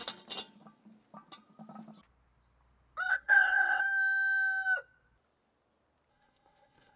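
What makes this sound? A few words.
rooster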